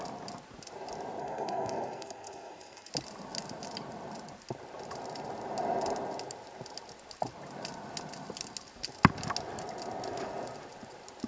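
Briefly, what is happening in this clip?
Scuba diver breathing underwater through a regulator.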